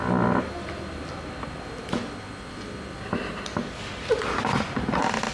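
Small plastic clicks and taps as a disposable needle tip cartridge is handled and fitted onto a microneedle RF handpiece, with a quick run of clicks near the end as it goes on. A short murmur of a voice comes about half a second in.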